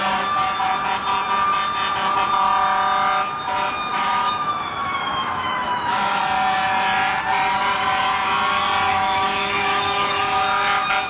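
Several emergency-vehicle sirens wailing at once, their overlapping pitches sliding slowly down and back up.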